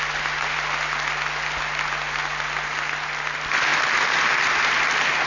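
Audience applause in a large hall, steady and growing louder about three and a half seconds in.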